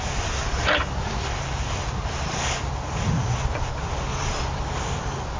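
Two sharp clicks about a second apart from a hand working the controls of a VEVOR MD40 magnetic drill, over a faint steady low hum.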